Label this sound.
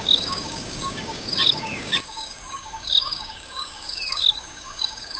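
birds and insects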